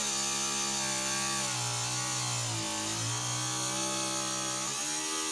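Cordless angle grinder with a cutting disc slicing through a truck's steel hood bracing, its motor running steadily. The pitch sags briefly about two and a half seconds in as the disc bites and then recovers.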